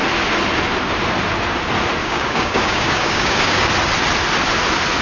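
Rain falling in a steady shower, an even hiss with no breaks.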